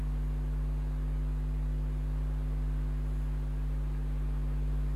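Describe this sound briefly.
Steady electrical mains hum: a low 50 Hz drone with its overtones, unchanging throughout.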